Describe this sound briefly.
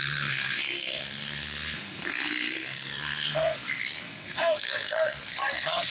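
Motocross dirt bikes racing, their engines revving up and dropping back again and again as riders pass, jump and land, with people's voices mixed in.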